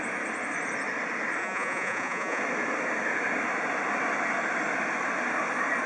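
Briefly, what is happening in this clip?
GWR heavy freight tank engine 4247 approaching under steam: a steady rushing noise that grows gradually louder over the last two-thirds.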